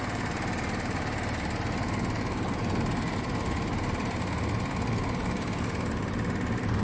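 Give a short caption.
Power tiller's engine running steadily, with a low, even hum.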